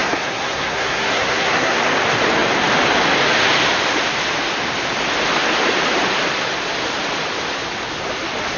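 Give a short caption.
Sea waves breaking and washing ashore.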